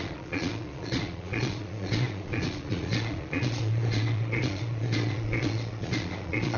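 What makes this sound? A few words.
machinery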